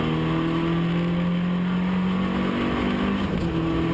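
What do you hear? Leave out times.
Abarth 500 race car's turbocharged four-cylinder engine heard from inside the stripped cabin at racing speed, mostly held at steady high revs.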